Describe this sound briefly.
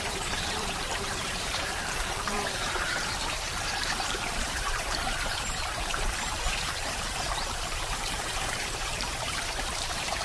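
Steady running water, like a small stream trickling, with a few faint clicks.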